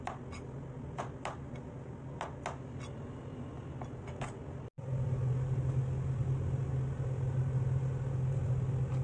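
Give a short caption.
Kitchen knife slicing button mushrooms on a cutting board.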